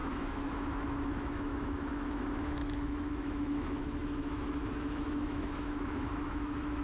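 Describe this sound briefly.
Apollo Explore electric scooter riding at a steady speed: the motor's even, single-pitched whine over a low rumble of wind on the microphone, with occasional light clicks.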